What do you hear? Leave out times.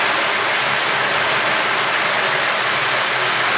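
Hot air rework station blowing a steady, even hiss of air from its handpiece onto a mobile phone's circuit board, with a faint steady whine.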